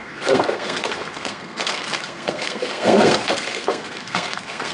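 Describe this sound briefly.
Cardboard box and plastic wrapping rustling and scraping, with irregular knocks and clunks as a cantilever umbrella's pole sections are pulled from a tall box and set down.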